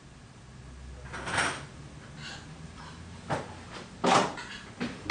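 A door opening about one and a half seconds in, then several sharp knocks and clunks of objects being handled and set down, the loudest a little past four seconds in.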